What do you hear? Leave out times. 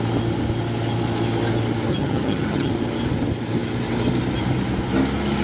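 Kubota DC-105X combine harvester's diesel engine running steadily with a loud exhaust as the machine drives through tall grass.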